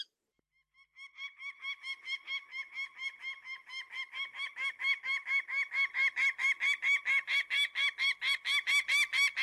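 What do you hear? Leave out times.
Peregrine (shaheen) falcon calling.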